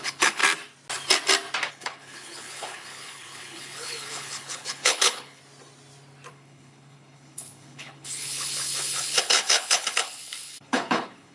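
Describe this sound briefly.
Pine planks and bar clamps being handled while planking a wooden boat frame: several bursts of rapid clicking and knocking, with wood rubbing and sliding in between.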